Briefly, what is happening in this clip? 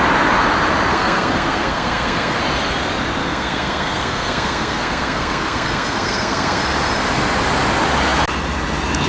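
Diesel buses and road traffic passing in the street.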